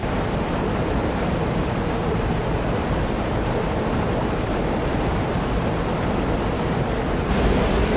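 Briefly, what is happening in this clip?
A steady rushing hiss whose level jumps several times.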